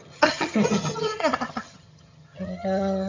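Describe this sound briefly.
Orange-and-white kitten yowling and growling over food held in a hand. A short rising-and-falling meow comes first.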